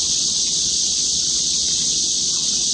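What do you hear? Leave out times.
Riverside ambience.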